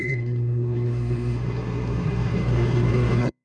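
Microwave oven keypad beeping three quick times, then the oven starting and running with a steady hum that swells slightly before cutting off suddenly.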